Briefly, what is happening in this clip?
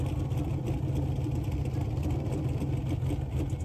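Twin-turbo manual car's engine running steadily and loudly with a choppy, crackling edge.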